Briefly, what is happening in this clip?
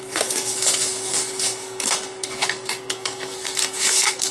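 A foil trading-card pack being torn open and its wrapper crinkled as the cards are pulled out.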